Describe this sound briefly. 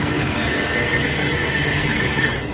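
Woodmaster two-spindle CNC wood lathe with automatic feeder running.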